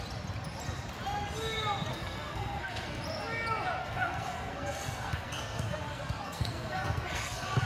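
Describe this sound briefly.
Basketball bouncing on a hardwood gym floor in scattered thuds, over a steady background of indistinct voices from people around the court.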